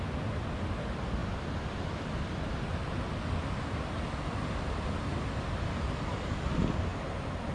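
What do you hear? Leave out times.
Steady rushing noise of a mountain stream mixed with wind buffeting the microphone.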